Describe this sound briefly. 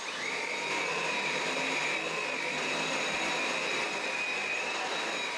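Cordless stick vacuum cleaner running over a shag rug.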